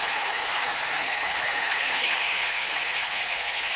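Model trains running on a layout: a steady mechanical whir of small locomotive motors and wheels rolling on the track.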